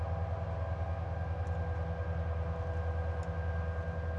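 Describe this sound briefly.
TasRail diesel-electric freight locomotives running as they roll slowly in with a coal train and come to a stop: a low, pulsing engine rumble with a steady high whine over it.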